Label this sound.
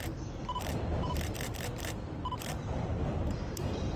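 camera shutter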